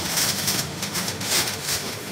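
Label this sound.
fabric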